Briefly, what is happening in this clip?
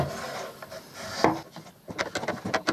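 Quick-release squeeze clamp, reversed as a spreader, ratcheting in a rapid series of clicks as its trigger is pumped.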